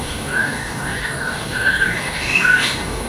綠屋民宿, 桃米里Puli Township - Bird calls
Bird calls
Zoom H2n MS+XY
Nantou County, Taiwan